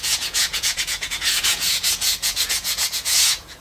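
Hand sanding with a folded sheet of sandpaper, lightly rounding over the corners of a small wooden model piece: quick back-and-forth scratchy strokes, several a second, stopping near the end.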